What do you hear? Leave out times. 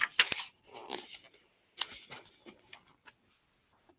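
Paper pages of a hardcover picture book being turned by hand.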